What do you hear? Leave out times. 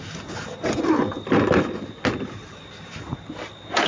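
Plastic rear cabinet of a CRT television being worked loose and lifted off, with scattered knocks, clicks and short scrapes of plastic on plastic and on the workbench.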